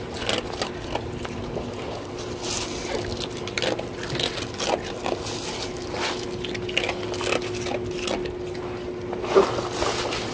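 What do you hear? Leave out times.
Sea otter biting and chewing sea urchins: irregular crunching and cracking of the spiny shells, over a steady hum.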